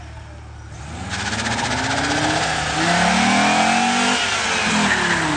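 Audi Coupé (Typ 81/85) accelerating hard past the listener. The engine note climbs in pitch and loudness from about a second in, is loudest as the car goes by about three and a half seconds in, then drops in pitch as it pulls away.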